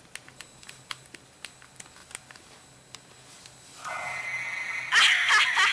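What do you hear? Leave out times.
Soft irregular clicks, like the keys of a mobile phone being pressed.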